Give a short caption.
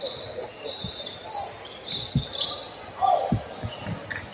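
Basketball being dribbled on a hardwood court.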